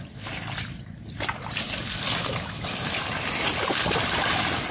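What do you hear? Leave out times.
Irregular squelching and splashing in shallow mud and water as a large fish thrashes and is grabbed by hand, coming in bursts.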